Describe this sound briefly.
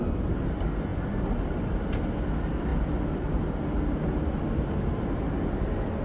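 Electric suburban train at a station platform: a steady rumble.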